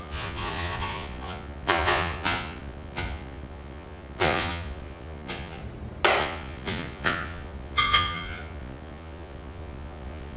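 Chef's knife scraping diced salmon off a plastic cutting board into a glass mixing bowl, with about ten sharp knocks as the knife and board strike the bowl. One strike past the middle sets the glass ringing briefly.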